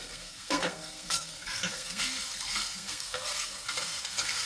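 Onions sizzling on a stainless-steel electric flat-top griddle being seasoned, stirred with a metal utensil. Two sharp metal clangs on the griddle plate about a second in, the first ringing briefly.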